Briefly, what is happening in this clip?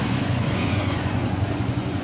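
A motorcycle engine running steadily, heard as a low, even hum over street noise.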